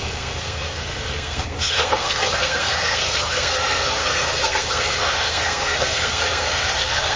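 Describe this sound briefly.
Jasic Cut 45 plasma cutter on a homemade CNC table cutting sheet steel.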